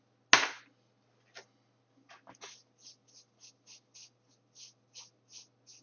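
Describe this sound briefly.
Makeup being handled and applied.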